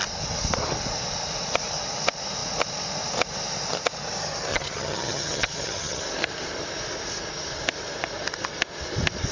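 Sharp, irregular clicks or light knocks about every half second over a steady hiss.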